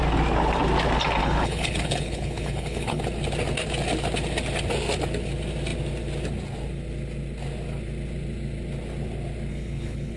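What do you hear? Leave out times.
Tractor engine running steadily while its mixer bucket discharges wet concrete down a chute, a gritty crackling pour.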